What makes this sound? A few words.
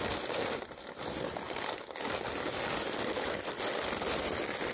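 rustling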